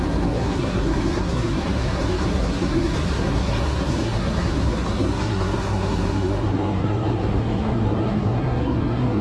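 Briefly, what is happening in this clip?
A 465-cubic-inch dirt late model race engine idling loudly, running for the first time after three years of sitting.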